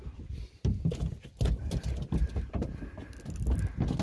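A conventional fishing reel being cranked against a hooked tuna: irregular clicks and knocks from the reel and rod handling, over a low rumble, with a faint steady whine in the second half.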